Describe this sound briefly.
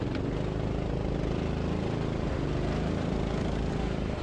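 Go-kart engine heard onboard at racing speed, its pitch rising and falling over and over as the throttle is opened on the straights and lifted for the corners.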